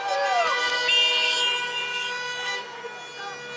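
Car horns honking in celebration of a goal, several steady horn tones held together over a shout. The horns are loudest in the first two and a half seconds and thin out toward the end.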